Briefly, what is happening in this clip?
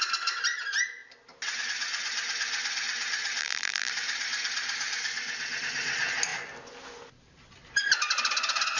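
A 1-1/8 inch Forstner bit boring into a spinning block of box elder on a wood lathe: a loud, steady cutting hiss with a squealing tone.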